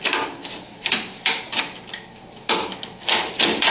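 Irregular sharp metallic clicks and knocks from aluminium Ranger trim on an Early Bronco door being worked off its clips.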